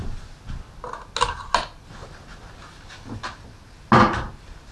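Scattered knocks and clatters of objects being handled, a couple of light ones early and a louder one about four seconds in.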